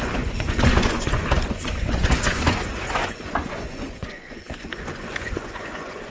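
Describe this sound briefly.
Norco Sight mountain bike ridden fast down a dirt singletrack: a constant rush of tyre noise over dirt and roots, with the bike rattling and knocking over the bumps in quick, irregular clatters.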